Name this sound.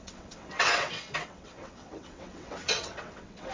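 fire iron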